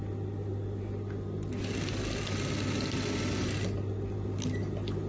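Industrial straight-stitch sewing machine running a fast burst of stitching for about two seconds as it sews elastic onto a waistband, over a steady low hum, followed by a few sharp clicks.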